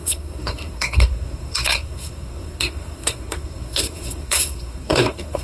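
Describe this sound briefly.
Small airsoft pistol parts being handled and fitted by hand during assembly of an AAP-01 power brake: a dozen or more irregular light clicks and taps of plastic and metal.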